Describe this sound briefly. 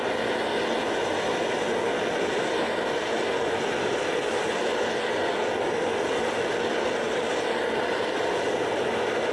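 Acetylene torch with a number 4 tip burning with a steady hiss, its flame held on a crucible to melt scrap sterling silver and casting grains.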